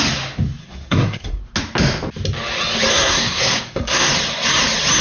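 Cordless drill running in several short bursts and then a longer run, with a few sharp knocks, as it takes out the fasteners holding a plastic wheel-arch flare to a car body.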